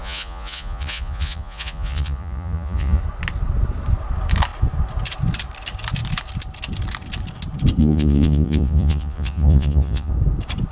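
Ratchet on a wheel-lift tire strap being cranked tight around a car's wheel, clicking over and over in quick irregular runs, with a steady low rumble underneath.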